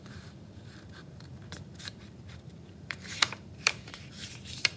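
A sheet of origami paper being folded in half and creased flat by hand: a scatter of short, crisp paper crackles and clicks, about six of them, over a faint steady hum.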